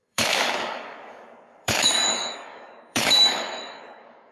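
Three single shots from a CZ Scorpion carbine, about one and a half seconds apart, each trailing a long echo. A brief high metallic ring follows the second and third shots.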